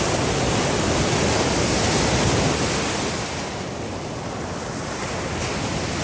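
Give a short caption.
Surf.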